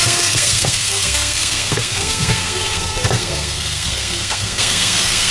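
Chopped onion, bell pepper and garlic sautéing in coconut oil in a pan: a steady sizzle, with three sharp knocks as the vegetables are stirred with a silicone spatula.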